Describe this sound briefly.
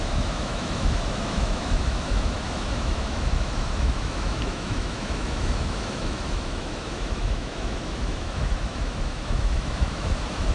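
Ocean surf washing in steadily.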